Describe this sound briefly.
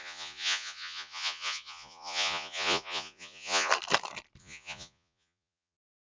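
The plastic-foil wrapper of a trading card pack being torn open and crinkled.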